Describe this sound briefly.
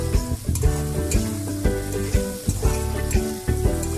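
Onions and potato sticks sizzling as they fry in oil in a kadai, with a metal spatula stirring them and clicking against the pan.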